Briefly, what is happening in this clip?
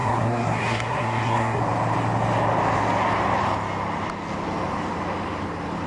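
KAI KT-1 Woongbi trainer's PT6A turboprop engine and propeller running as the aircraft rolls along the runway.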